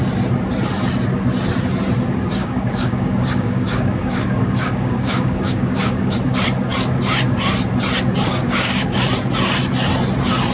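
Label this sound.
paintbrush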